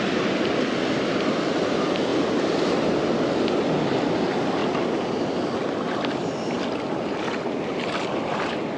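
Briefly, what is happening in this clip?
Surf washing up the beach, mixed with wind on the microphone.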